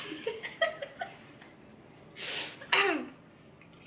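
A person's short non-speech vocal sounds: a sharp breathy exhale at the start, a few small murmurs, then a stronger cough-like exhale just past halfway, followed by a voiced 'mm' that falls in pitch.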